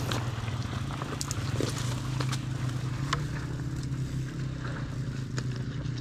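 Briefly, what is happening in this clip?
A mountain bike being ridden over rough, stony ground: a steady rumble with frequent scattered clicks and knocks, and wind buffeting the microphone.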